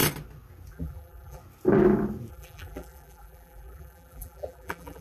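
Scissors give a sharp click as they snip and are set down at the start, followed by quiet handling of deco mesh petals and zip ties. There is a short louder sound about two seconds in and a couple of faint ticks near the end.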